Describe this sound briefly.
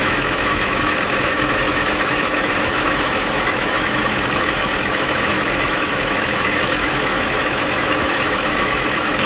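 Craftsman 113.225931 6x48-inch belt and 9-inch disc sander running steadily, its motor and belt-driven belt and disc turning at an unchanging speed. The belt's tracking has drifted off again, which the owner finds very sensitive.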